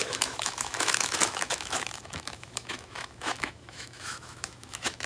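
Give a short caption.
Packaging being opened by hand: irregular crinkling and rustling of a wrapper, with some tearing.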